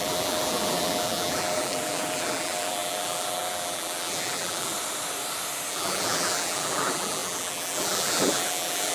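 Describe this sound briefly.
QPT Q5 2500 W electric high-pressure washer running, its spray gun jetting water onto a foam-covered car body to rinse off the shampoo.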